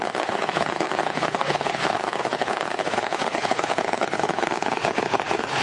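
BriSCA F1 stock car V8 engine revving hard, its open exhaust giving a dense, rapid crackle that smooths out briefly near the end.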